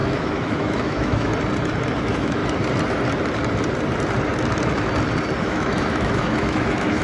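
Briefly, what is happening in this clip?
O-gauge model intermodal train's cars rolling steadily past on the track, a continuous rattle of metal wheels on rail.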